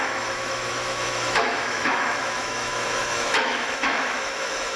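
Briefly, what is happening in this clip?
Titan 9K Elite two-post car lift raising a vehicle: its 220-volt aluminium electric-hydraulic power unit runs steadily.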